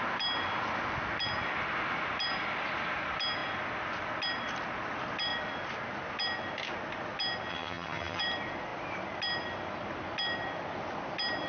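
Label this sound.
crossing bell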